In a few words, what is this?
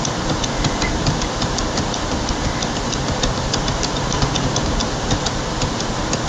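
computer keyboard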